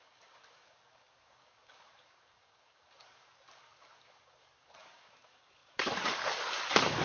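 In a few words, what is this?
splashing water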